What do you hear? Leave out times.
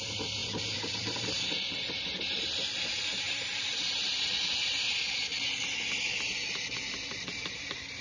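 Railroad crossing gate mechanism running as the gate arm lowers.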